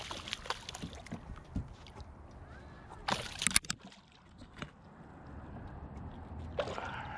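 Hooked bass thrashing and splashing at the surface beside a boat, with a loud splash about three seconds in as it is grabbed by hand.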